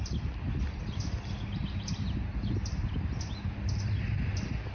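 Birds chirping in short, high calls, about two a second, over a steady low rumble.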